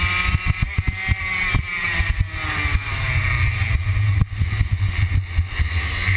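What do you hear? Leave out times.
Racing kart's two-stroke engine heard from on board. The revs drop into each corner and climb again on the straights, over and over through the lap.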